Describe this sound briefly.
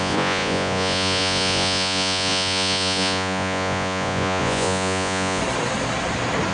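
Mitsubishi EA12E die-sink EDM changing its electrode: several sharp mechanical clicks and clunks.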